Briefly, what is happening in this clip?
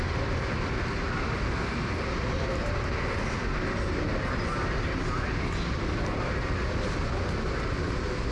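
Steady low rumble of a large museum hangar's room tone, with faint, indistinct voices in the background.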